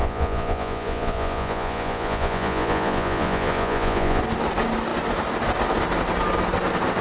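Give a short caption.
Hitachi hydraulic excavator working under load: a steady diesel rumble with a hydraulic whine over it as the bucket digs through soil.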